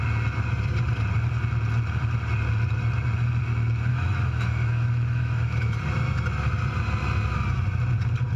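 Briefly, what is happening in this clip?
Desert race vehicle's engine running hard at steady speed, heard from inside the cab, with many short knocks and rattles as it runs over rough dirt.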